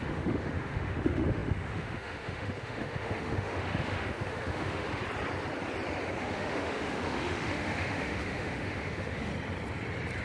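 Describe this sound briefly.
Wind rushing over a handheld phone's microphone, a steady noise with slow swells, mixed with road traffic going by.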